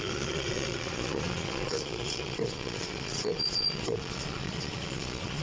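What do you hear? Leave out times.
Heavy cleaver chopping a large fish on a wooden log block.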